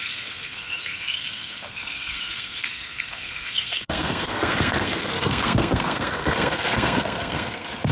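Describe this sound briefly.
Footsteps of hikers walking on a rocky trail against a low outdoor hiss.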